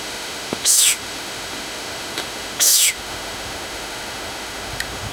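Three sharp, breathy snorts about two seconds apart: a person imitating a white-tailed doe's snort, close to the microphone.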